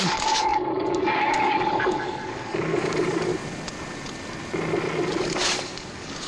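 A low, steady droning hum of unknown origin. It sounds twice more in short pulses and then stops, with rustling footsteps in the undergrowth.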